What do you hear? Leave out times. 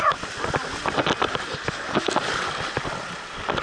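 Sea water splashing and sloshing around a dog as it wades and paddles through shallow surf, heard up close, with many irregular splashes.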